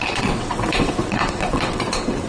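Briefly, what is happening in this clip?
Light, irregular metal clicks and taps as wing nuts are fitted and spun onto the threaded rods of a hand-crank cheese press.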